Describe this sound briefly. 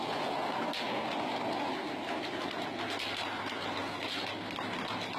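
Many horses walking on an asphalt road, their hooves making a continuous uneven clip-clop over a steady outdoor noise.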